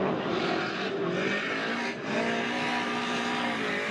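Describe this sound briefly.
Nissan S13 drift car with a turbocharged SR20DET engine, its revs rising and falling again and again through a drift. The tyres skid and hiss on wet pavement under the engine.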